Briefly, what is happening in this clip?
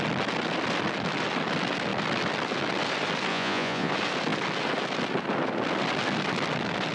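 Wind buffeting the microphone on a motorboat under way at speed, with the engine and the rush of water blended into one steady, loud noise.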